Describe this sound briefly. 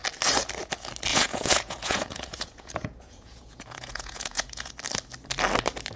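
Foil trading card pack wrappers being torn open and crumpled by hand, in repeated bursts of crinkling and tearing with sharp crackles, with short quieter gaps between packs.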